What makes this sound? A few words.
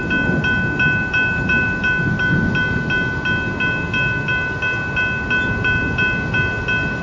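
crossing bell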